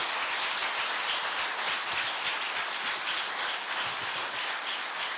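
Audience applauding, dense clapping that eases off near the end.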